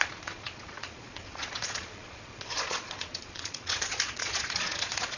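Thin clear plastic accessory bag crinkling in the hands as it is handled and opened, in short irregular spells.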